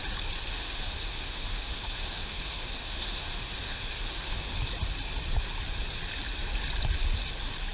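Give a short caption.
Shallow creek water rushing over rocks in riffles and small rapids: a steady, even rush.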